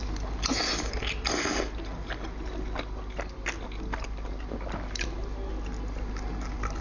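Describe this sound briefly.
Close-up eating sounds of someone gnawing and sucking meat off a grilled lamb rib: wet mouth clicks and smacks.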